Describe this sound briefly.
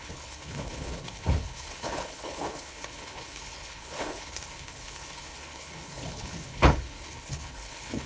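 Chicken frying in a pan with a steady sizzle.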